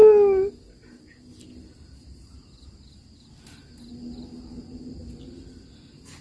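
Dog howling: one long howl that falls slightly in pitch and stops about a second in. After it, only a faint steady high-pitched whine remains.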